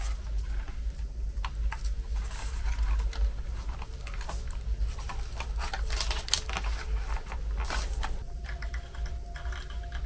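Light clicks, taps and scrapes of plastic model-kit parts being handled and pressed into place by hand, scattered irregularly, over a steady low hum.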